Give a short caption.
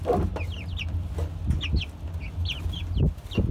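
Young pullets peeping and chirping over and over, short high calls throughout, over a steady low hum.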